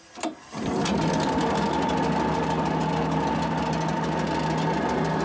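The engine of an Errut Ranger asphalt/concrete saw is pull-started on its recoil starter and catches about half a second in, then runs steadily and fast.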